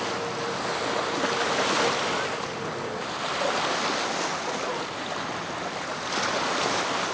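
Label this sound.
wind and water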